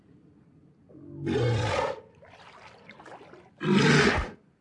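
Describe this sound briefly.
Walrus calling.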